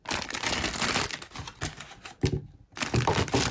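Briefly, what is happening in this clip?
Thin clear plastic bag crinkling and tearing as it is opened and pulled off pink plastic model-kit runners.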